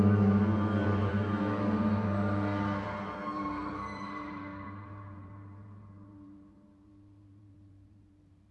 improvisation in a bunker in Latvia - Michele and Patrick improvise at bunker in Latvia
Michele Spanghero and Patrick McGinley play a double bass in an abandoned nuclear missile bunker in eastern Latvia.